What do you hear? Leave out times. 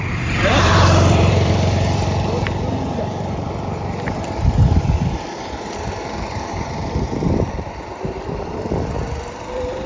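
Wind buffeting the microphone of a body-worn camera on a moving bicycle: an uneven rumble with repeated gusts.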